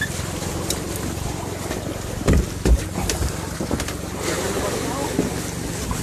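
A boat engine running steadily with a low hum. Two heavy thumps come a little less than half a second apart, about halfway through.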